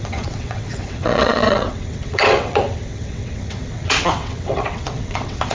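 Macaws eating frozen peas from a stoneware cup: sharp beak knocks and clicks on the cup and perch, with a short rough call from one of the birds a little over a second in.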